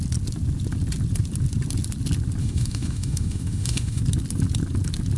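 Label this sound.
rumble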